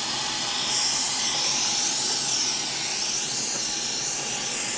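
Hot air rework station blowing a steady hiss of air, ready for heating the solder in a circuit board's through-holes.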